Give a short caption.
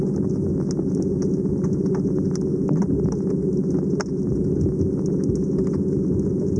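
Underwater ambience picked up by a submerged camera: a steady low drone with a sprinkling of faint scattered clicks.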